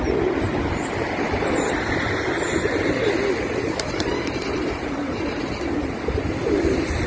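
Feral rock pigeons cooing, several wavering coos repeating and overlapping, over a steady low rumble.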